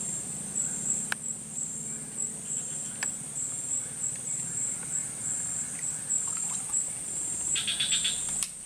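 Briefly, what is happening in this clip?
Insects droning steadily at a high pitch.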